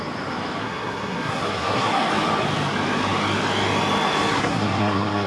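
Saitama New Urban Transit New Shuttle 1050 series rubber-tyred people-mover train approaching on its concrete guideway, a steady rumble growing louder about a second in, with faint whining tones over it.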